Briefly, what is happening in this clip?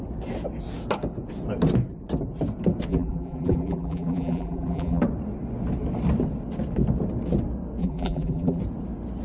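Handling noise from raising a prop tiki hut's roof onto its poles: scattered knocks and clatter over a low rumble.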